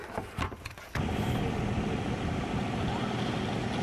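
A few sharp knocks of a plastic wheeled trash cart's lid being handled. About a second in, this switches abruptly to a steady low engine hum, like an idling vehicle.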